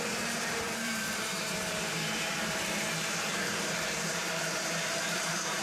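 A pack of Cadetti-class racing karts with small two-stroke engines running together at high revs: a steady, buzzing blend with several engine tones overlapping and shifting in pitch.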